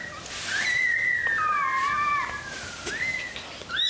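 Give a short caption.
Newborn British Shorthair kittens mewing.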